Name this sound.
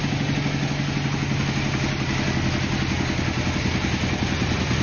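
band sawmill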